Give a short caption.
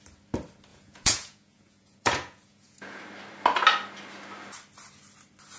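Clicks, knocks and scraping of a kitchen knife and a brass water meter handled on a wooden table as the meter's wire seal is cut.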